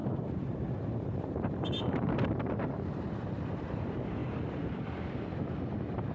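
Wind buffeting the microphone while riding a two-wheeler at road speed, over a steady rumble of engine and tyre noise. A brief high-pitched chirp with a few sharp ticks about two seconds in.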